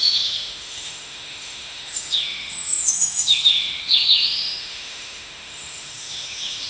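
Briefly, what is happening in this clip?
Songbirds singing and chirping outdoors in repeated phrases of quick trills, sweeping notes and short high whistles, with brief quieter gaps between phrases.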